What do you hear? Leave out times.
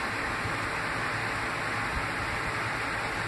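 Steady hiss of background noise.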